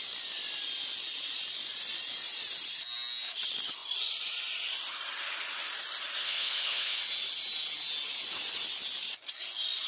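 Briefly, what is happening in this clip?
Corded angle grinder with a cut-off disc cutting into the metal housing of a car's fuel pressure regulator: a steady, loud, high-pitched grinding.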